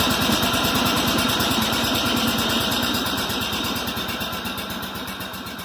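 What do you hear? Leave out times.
An engine running at a steady idle with an even, rapid firing pulse.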